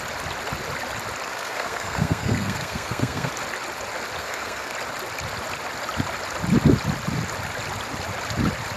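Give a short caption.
Shallow river running over a stony bed in a steady babbling rush.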